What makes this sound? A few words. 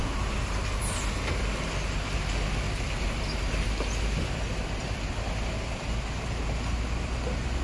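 truck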